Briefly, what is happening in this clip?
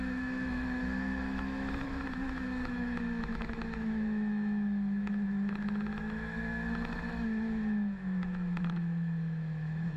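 Honda CBR600RR's inline-four engine pulling the bike uphill through bends, its pitch rising and falling with the throttle.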